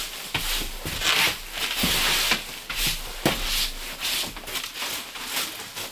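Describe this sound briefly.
Broom sweeping a wooden floor in short repeated strokes, bristles scratching over the boards and pushing snow and bark debris.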